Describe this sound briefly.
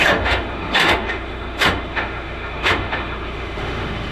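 John Deere tractor engine running while its front-end loader bucket dumps log rounds and slab offcuts, the wood knocking and thudding as it tumbles out.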